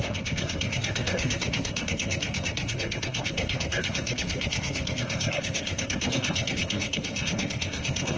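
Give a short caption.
An engine running steadily for the whole stretch.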